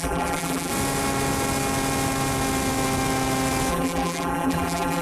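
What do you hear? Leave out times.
Motor and propeller of a radio-controlled flying wing in flight, heard from the camera mounted on the aircraft: a steady, even-pitched drone with a hiss of rushing air over it.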